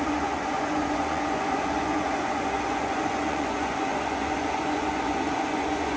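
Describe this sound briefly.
Cooling fans and water pump of a home-built Peltier car air-conditioning unit running, a steady whirring hum with a couple of constant tones.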